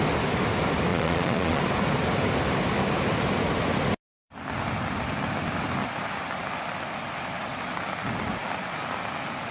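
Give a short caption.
Muddy floodwater rushing and churning, a loud steady rush of water.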